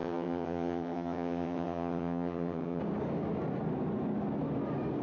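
Several dirt-track race truck engines running hard at speed, their overlapping engine notes steady and loud.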